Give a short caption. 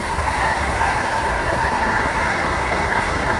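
A Jakarta–Bandung KCIC400AF high-speed electric train passing at speed on a viaduct.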